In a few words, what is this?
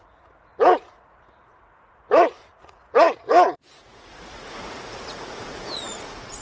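dog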